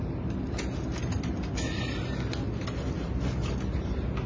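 Adjustable wrench gripping and twisting a plastic pipe: scattered sharp clicks and creaks, with a short squeak about two seconds in, over a steady low hum.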